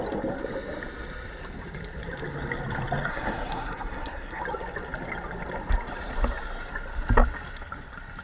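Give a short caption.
Scuba diver's regulator breathing underwater.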